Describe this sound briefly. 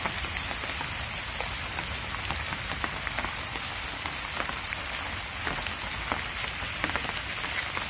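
Rain falling steadily, with many scattered sharp ticks of single drops striking close by.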